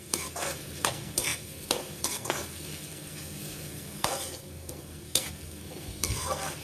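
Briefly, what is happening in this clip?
A metal perforated spatula scrapes and knocks against a kadai as chopped onions are stir-fried in hot oil, over a steady sizzle.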